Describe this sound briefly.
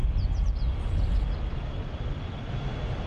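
A Boeing 737-500's CFM56-3 turbofan engines at takeoff thrust.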